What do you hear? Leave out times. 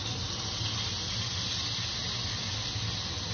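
Ribeye steak sizzling steadily in a smoking-hot frying pan with vegetable oil: the sear starts as the raw meat goes into the pan. A fan hums steadily underneath.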